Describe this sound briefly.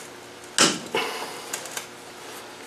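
Sharp metal clicks and clinks of a screwdriver against a starter motor's end cover and screws.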